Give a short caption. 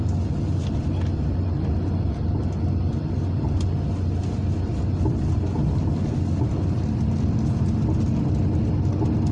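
Steady interior drone of a Mercedes-Benz O500 RSD coach under way on the highway, heard from inside the passenger cabin: a low engine hum mixed with tyre and road rumble.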